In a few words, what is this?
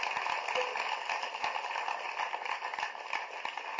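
applause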